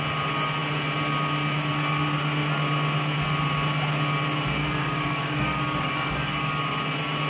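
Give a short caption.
A steady mechanical drone: a constant low hum with a few higher steady tones, like an engine or machine running without change. Irregular low rumbles from wind on the microphone sit under it.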